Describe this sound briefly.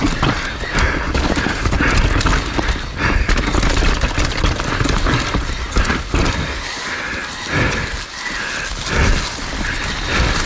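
Edges scraping and carving on packed snow in a run of turns down a ski slope, with wind rushing over the microphone as a steady low rumble.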